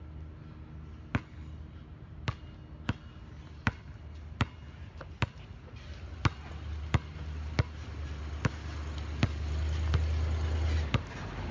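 A basketball dribbled on hard ground, a sharp bounce about every three-quarters of a second, growing louder as it comes closer. Under the bounces a low engine rumble swells from about six and a half seconds in and cuts off abruptly near the end: a catering truck pulling up and shutting down.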